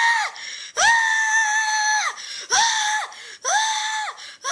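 A girl screaming five times in quick succession, high-pitched, each scream about half a second to a second long, the last one sliding down in pitch.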